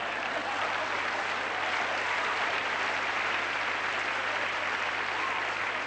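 Large theatre audience applauding a stand-up comedian's punchline: dense, steady clapping.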